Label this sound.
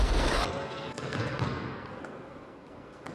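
basketball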